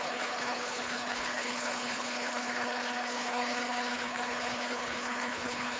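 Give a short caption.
Siemens Desiro electric multiple unit (Slovenian Railways class 312) standing at a platform, its onboard equipment giving off a steady electrical hum: one low held tone with fainter higher tones above it.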